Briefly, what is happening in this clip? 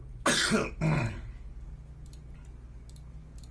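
A person coughs and clears their throat in three quick bursts.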